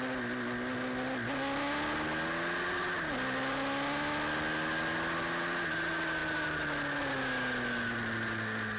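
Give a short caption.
Pit bike engine running hard on a lap, heard from an onboard camera, its pitch rising and falling with the throttle through the corners.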